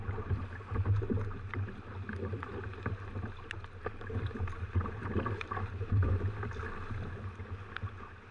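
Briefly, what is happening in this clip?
Sea water sloshing and splashing against a sea kayak's hull as it moves through choppy swell, with scattered sharp splashes and a low rumble on the microphone.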